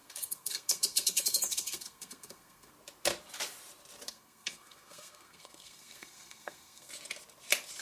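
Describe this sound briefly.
Stiff white card and paper being handled.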